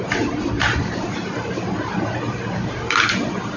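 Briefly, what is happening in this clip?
A few short clicks and knocks of a small hand-held object being handled and tapped, three in all.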